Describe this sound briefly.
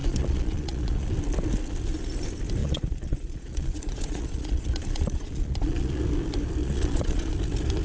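Mountain bike ridden fast along a dirt singletrack: a steady low rumble of wind on the microphone and tyres on dirt, with frequent small rattles and knocks from the bike over the bumps.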